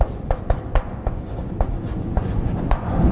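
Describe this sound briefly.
Chalk writing on a chalkboard: a run of irregular sharp taps and light scratches as a word is written out.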